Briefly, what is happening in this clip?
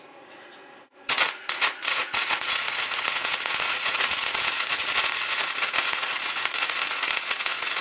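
Wire-feed welder arc crackling steadily while welding a crack in a rusty steel siren horn.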